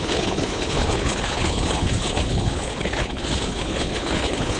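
Wind rushing steadily over the microphone of a camera held out of the window of a moving Toyota 4Runner. Under it runs a low rumble of tyres rolling over creek-bed gravel, with scattered small crackles from the stones.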